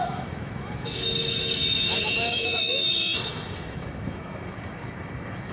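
Busy street traffic with a vehicle horn held for about two seconds, starting about half a second in and cutting off sharply.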